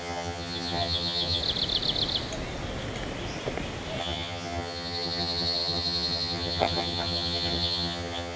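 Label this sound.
animal call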